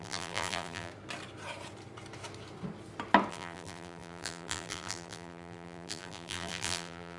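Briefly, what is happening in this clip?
Metal ice-cream scoop scraping and clinking against a glass mixing bowl as thick batter is scooped out, in irregular short clicks and scrapes.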